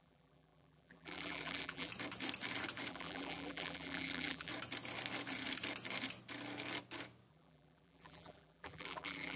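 Small stepper motors of a homemade mini SCARA pen plotter buzzing and clicking as they drive the arm through a drawing of circles. It starts about a second in, stops briefly near the end, then starts again.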